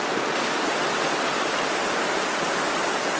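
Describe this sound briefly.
Steady rushing water of a mountain stream, an even hiss and gurgle that never lets up.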